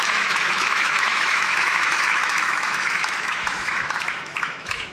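Arena crowd at an ice hockey game applauding, a dense steady wash of clapping that thins out after about four seconds, with a few sharp knocks near the end.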